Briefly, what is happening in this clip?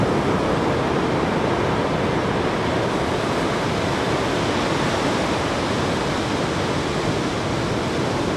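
Ocean surf breaking on a beach: a continuous wash of waves that swells and eases only slightly.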